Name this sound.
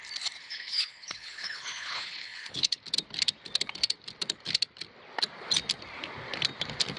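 ratchet strap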